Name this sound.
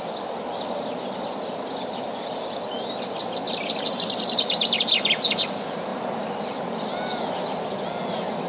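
songbird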